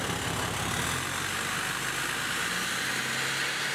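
Straight-piped 6.7 Cummins inline-six turbodiesel running steadily at idle while its exhaust blows into a balloon fitted over the tailpipe tip, inflating it.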